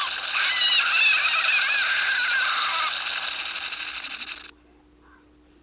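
A high, wavering, voice-like sound over a steady loud hiss, cutting off abruptly about four and a half seconds in.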